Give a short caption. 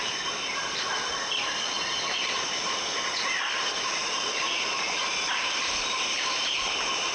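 Tropical rainforest ambience: steady, high-pitched insect trilling at several pitches, with short bird calls scattered over it.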